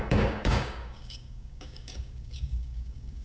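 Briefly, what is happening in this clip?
A hammer strikes the handle of a screwdriver to drive an old seal out of an outboard lower-unit part clamped in a vise. The sharp blows come in two quick runs.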